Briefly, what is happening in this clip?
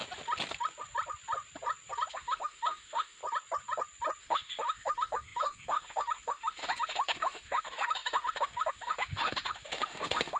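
White-breasted waterhen calling.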